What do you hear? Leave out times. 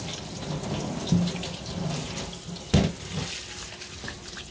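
Kitchen tap running hard onto boiled noodles in a metal colander in a stainless-steel sink as they are rinsed by hand, with a few sharp knocks.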